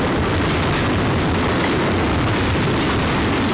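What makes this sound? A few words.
freight train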